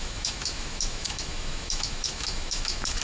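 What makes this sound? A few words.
computer mouse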